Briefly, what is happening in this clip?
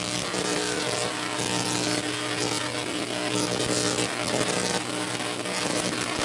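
Big Bruiser, a 26-foot, 26 kW Tesla coil, firing a long arc from its top terminal to the ground: a steady electric buzz with a dense crackle of spark discharge on top.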